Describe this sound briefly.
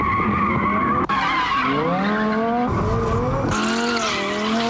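Lamborghini Huracán drift car's V10 engine revving up and down over and over through a drift, with tyres squealing and skidding as the rear wheels spin.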